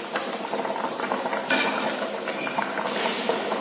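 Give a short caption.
Pork stew bubbling in a metal wok, a steady crackling simmer, with a steel ladle stirring and clinking against the pan now and then.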